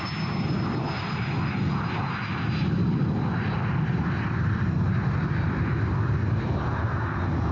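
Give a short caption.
An Israel Aircraft Industries Astra SPX business jet's twin Honeywell TFE731 turbofans running at takeoff power through the takeoff roll, liftoff and climb-out: a steady, loud jet roar.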